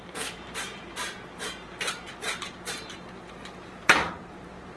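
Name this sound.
spray can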